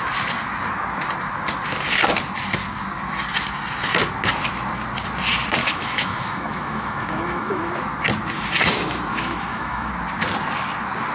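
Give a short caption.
Spiral-bound sketchbook being handled and its pages turned: paper rustling with scattered sharp clicks and taps, over a faint steady hum.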